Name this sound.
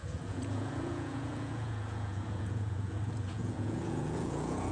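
vehicle engine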